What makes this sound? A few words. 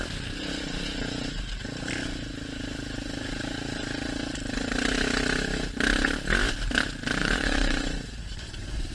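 motorcycle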